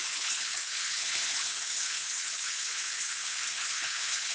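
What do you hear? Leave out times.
A fish fillet shallow-frying in butter in a nonstick frying pan, sizzling steadily.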